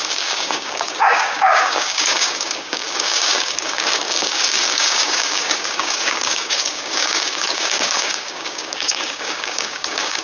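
Footsteps crunching through dry leaf litter and twigs, with brush rustling and snapping. Two brief loud sounds with a definite pitch stand out about a second in.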